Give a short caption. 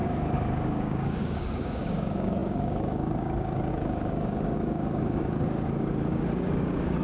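Onboard sound of a 200cc Honda GX200-type single-cylinder four-stroke kart engine running continuously at racing speed.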